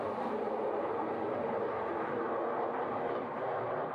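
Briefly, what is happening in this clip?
Jet noise from an F-35 Lightning II's single turbofan engine as the fighter flies overhead, a steady rushing sound at an even level.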